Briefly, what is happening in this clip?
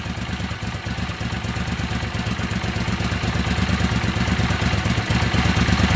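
1988 Suzuki Intruder 750's liquid-cooled 45-degree V-twin idling just after a cold start.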